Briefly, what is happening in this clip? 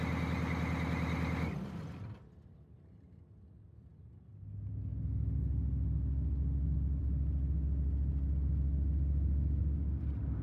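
Blue Bird Wanderlodge bus engine idling with a steady high squeal from its alternator belt, which is squeaky.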